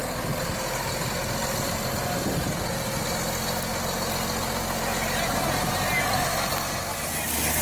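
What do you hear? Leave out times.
Case Magnum 310 tractor's six-cylinder diesel engine running steadily.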